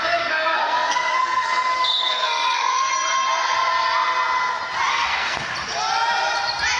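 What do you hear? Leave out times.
Children shouting and calling out during a dodgeball game.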